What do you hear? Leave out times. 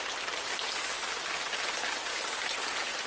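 A steady, even hiss with scattered small ticks, of the kind that rain makes falling on a surface.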